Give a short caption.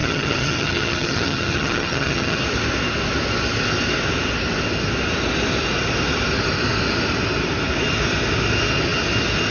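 Steady jet aircraft engine noise: an even roar with a constant high whine.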